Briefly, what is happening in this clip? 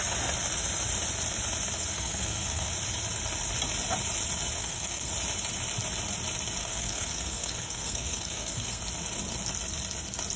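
Grilled cheese sandwich frying in margarine in a nonstick pan: a steady sizzling hiss with scattered small pops.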